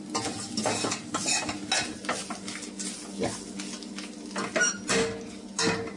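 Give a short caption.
Steel spoon stirring and scraping a dry-roasting coconut, onion and spice mixture in a stainless steel pot, clinking against the pot's sides and bottom at irregular intervals, over a faint sizzle.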